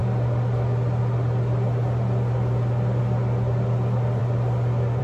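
Steady low hum with an even hiss behind it, like a fan or ventilation unit running, with no change and no other sound.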